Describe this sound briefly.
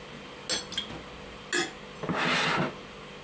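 A few separate clinks and knocks of a spoon and tapioca pearls against a tall drinking glass.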